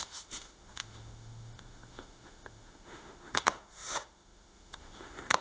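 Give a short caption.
Short scrapes and clicks from nail-stamping tools being worked by hand, in a few separate bursts.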